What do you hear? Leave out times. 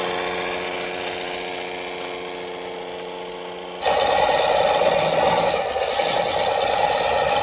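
Radio-controlled model tractors running across several cuts. First a drive whine rises and falls with speed.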